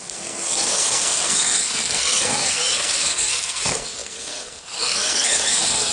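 Radio-controlled monster truck driving flat out over dirt, its electric motor and drivetrain whining up and down with the throttle, with a single hard knock about three and a half seconds in as the truck lands or hits the ground.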